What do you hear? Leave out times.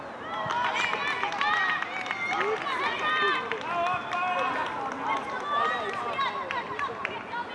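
Several young boys' high-pitched voices shouting and calling at once across a football pitch, overlapping throughout.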